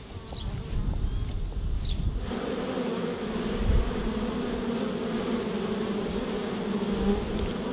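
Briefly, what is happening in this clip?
Honeybees humming at a hive entrance.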